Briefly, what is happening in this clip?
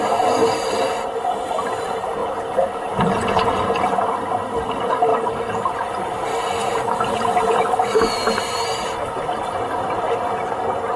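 Underwater sound of scuba divers breathing through their regulators.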